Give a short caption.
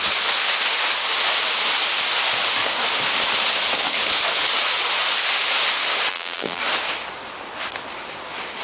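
Dry ornamental grass rustling and swishing as a Borzoi puppy thrashes and rolls through the clump. It is loud and busy through the first part.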